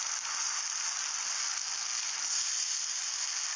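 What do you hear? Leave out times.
Ham, cheese and egg patties sizzling on a hot flat-top griddle.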